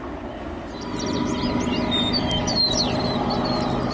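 Several birds chirping and warbling over the low, steady hum of approaching GE diesel freight locomotives, with one sharp click about two-thirds of the way through.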